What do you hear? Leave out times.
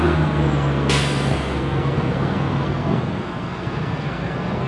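Street traffic.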